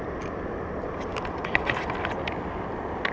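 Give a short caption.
Shallow water sloshing and splashing against shoreline rocks as hands and a plastic fish lip grip are dipped in it, with many small sharp splashes and drips.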